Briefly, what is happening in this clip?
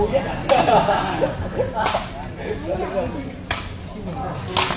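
A sepak takraw ball being kicked back and forth in a rally.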